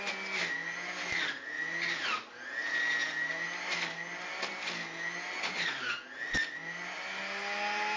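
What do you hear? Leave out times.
Electric juicer running as vegetables are pushed down its feed chute: the motor hum drops in pitch under the load, with crunching cracks and squeaks as the produce is shredded.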